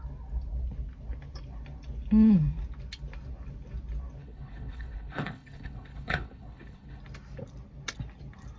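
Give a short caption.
Close mouth sounds of someone eating soft vinegar-stewed tilapia and rice by hand: chewing and lip smacks, with scattered small clicks.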